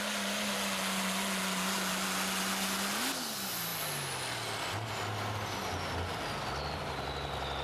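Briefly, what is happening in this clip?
Turbocharged diesel pickup at full throttle pulling the weight sled.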